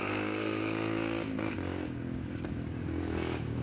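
Motorcycle engine running under way, heard from on the bike. Its note holds steady, then drops about one and a half seconds in and carries on at a lower pitch.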